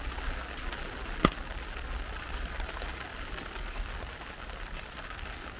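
Rain falling on a clear vinyl umbrella held overhead: a faint, steady patter of small drop taps, with one sharper click about a second in.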